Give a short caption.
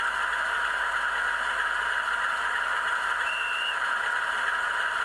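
Howes DCC sound decoder in a Bachmann OO-gauge class 47 model locomotive, playing a steady diesel engine idle through the model's small speaker.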